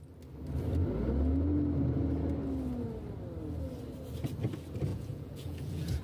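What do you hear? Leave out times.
Car engine running during slow driving in town traffic, heard from inside the cabin, its pitch rising and falling as the car speeds up and slows.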